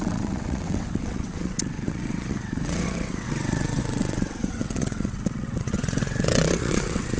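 Trials motorcycle engine running at low revs as the bike climbs a slippery slope, with a somewhat louder stretch near the end.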